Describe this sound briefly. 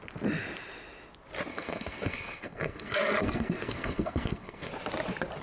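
Cardboard guitar shipping box being opened by hand: its top flaps are pulled up and apart with rustling, scraping cardboard.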